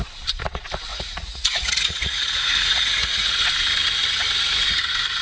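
Diesel tractor engine revved up hard under load in an attempt to drive a tractor out of deep mud. A few sharp knocks come first, then from about two seconds in the engine rises to a loud, steady high-revving run.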